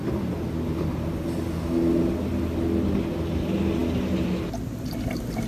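A large engine running steadily with a low, even hum.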